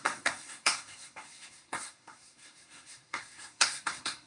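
Chalk writing on a chalkboard: a run of short scratching strokes, with a pause of about a second in the middle.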